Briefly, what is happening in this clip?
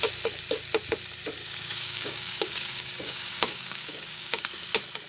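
Pork fat, onion, garlic and alamang (fermented shrimp) sizzling in hot oil in a wok, with a metal spatula repeatedly scraping and clicking against the pan as the mixture is stirred.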